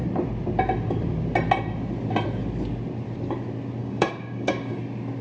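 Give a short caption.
Irregular light metallic clinks and knocks as the two halves of a Toyota Land Cruiser 200 Series front differential case are wiggled and rocked together by hand, over a steady low hum.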